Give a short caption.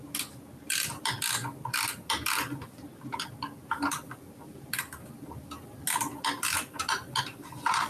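Ratchet wrench clicking in several runs of rapid clicks, with short breaks, as a fender mounting bolt on the e-bike is turned in.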